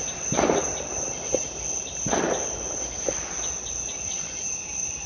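Crickets trilling in a steady high-pitched chorus, with two short rushing noises about half a second and two and a half seconds in.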